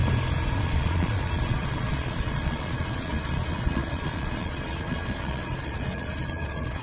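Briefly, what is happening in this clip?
Small 1/4 HP monoblock electric water pump running with a steady hum.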